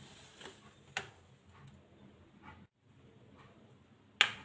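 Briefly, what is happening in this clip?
Metal spoon clinking against a glass jar and dishes being set down on a tiled counter.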